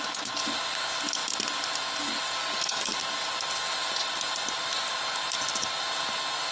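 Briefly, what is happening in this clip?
Scattered light clicks and taps of potentiometers being handled and fitted back into a circuit board, over a steady background hiss.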